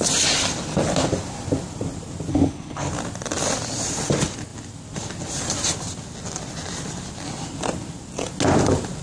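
Scattered knocks, taps and rustles of a toddler handling large stacking rings, with one much louder knock near the end as a ring is brought right up to the microphone.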